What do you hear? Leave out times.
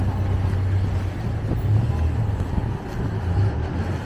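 Road traffic on a city street.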